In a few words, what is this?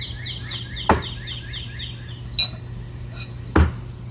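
throwing knife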